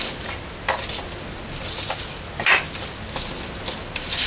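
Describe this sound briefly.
Garlic cloves being peeled and trimmed by hand with a kitchen knife: irregular sharp clicks of the blade against the wooden counter and light crackling of papery garlic skins.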